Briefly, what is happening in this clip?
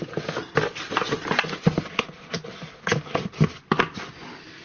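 Cardboard box and plastic multimeter being handled on a workbench: a busy run of taps, knocks, scrapes and cardboard rustles as the meter is set down and the empty box is picked up, folded and moved aside.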